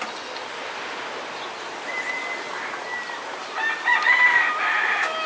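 A rooster crowing twice: a fainter call about two seconds in, then a louder, longer crow from about four seconds in that falls slightly in pitch toward its end.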